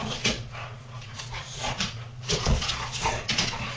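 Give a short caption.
A Doberman and a Boxer play-fighting, with bursts of dog vocalizing and many irregular sharp clicks and knocks from their scuffling.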